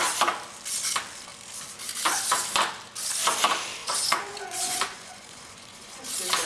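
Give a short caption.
Servo-driven hexapod walking robot stepping across a desk.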